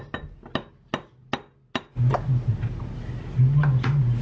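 A spoon knocking against the rim of a glass about six times, roughly every 0.4 s, to shake off thick Greek yogurt, each knock with a short ring. Fewer, scattered knocks follow in the second half.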